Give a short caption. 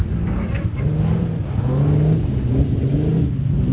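Classic car engine running and revving, its pitch rising and falling several times over a low rumble.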